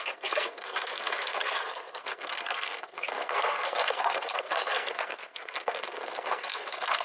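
Irregular rustling and small clicks of a wiring cable and plastic engine-bay parts being handled as the cable is tucked behind a car's headlight.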